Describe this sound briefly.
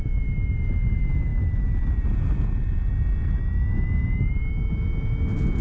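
Wind rushing over the microphone of a paraglider in flight, with a steady high tone that slowly dips and rises in pitch throughout.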